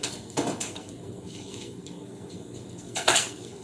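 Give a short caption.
Knocks and clatters of things being handled in a kitchen sink, about six sharp ones spread through the stretch.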